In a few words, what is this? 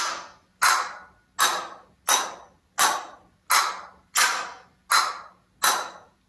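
castanets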